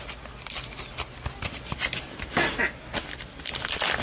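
Hard plastic trading card holders being handled and set down on a stack: scattered light clicks and taps of plastic, with a quick run of louder clicks about four seconds in.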